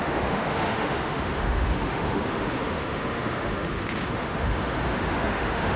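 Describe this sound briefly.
Surf breaking on the beach with wind buffeting the microphone.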